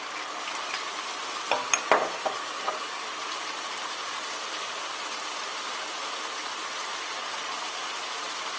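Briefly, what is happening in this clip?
Minced meat and onions sizzling steadily in a frying pan, with occasional knocks and scrapes as a wooden spoon stirs them.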